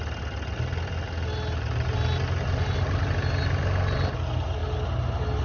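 Diesel engine of a New Holland 3630 tractor running and pulling a trailer loaded with earth away, with a steady low rumble that gets louder about a second in.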